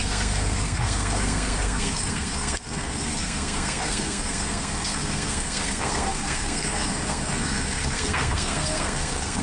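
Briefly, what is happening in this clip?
Restaurant kitchen noise.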